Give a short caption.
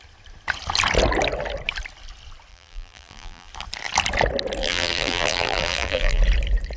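Creek water splashing and sloshing against a camera held at the surface.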